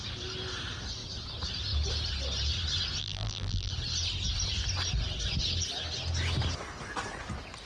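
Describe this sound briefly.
Birds chirping over a low rumble.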